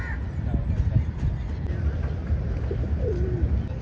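Pigeons on a waterfront promenade, with one low, wavering coo about three seconds in, over a steady low rumble of outdoor background noise.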